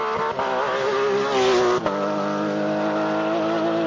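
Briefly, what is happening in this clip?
Rally cars at full throttle.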